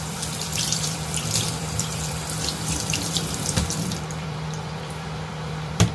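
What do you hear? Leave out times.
Tap water running and splashing into a stainless steel sink as blanched pork bones are rinsed by hand, with a few knocks.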